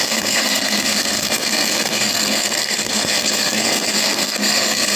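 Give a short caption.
Stick (shielded metal arc) welding with a 427 low-hydrogen electrode.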